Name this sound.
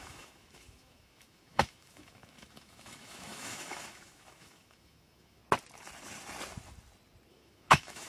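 hoe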